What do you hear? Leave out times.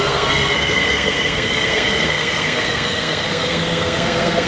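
A Class 350 Desiro electric multiple unit passes at speed.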